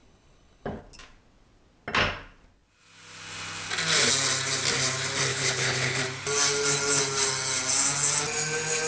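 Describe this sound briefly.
A few light clicks and taps of small metal toy parts being handled.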